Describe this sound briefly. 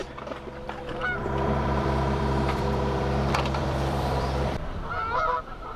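A compact excavator's engine running steadily at idle.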